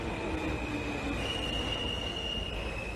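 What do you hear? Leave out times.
New York City subway train of R160 cars running along an underground station platform: a steady rumble of wheels on the rails, with the electric motors whining in tones that step up and down in pitch and one slowly falling tone.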